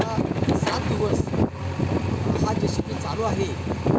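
A man talking in Marathi, over a steady low background hum.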